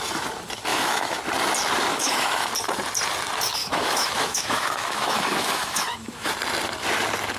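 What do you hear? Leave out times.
Dry leaf litter crunching and rustling underfoot.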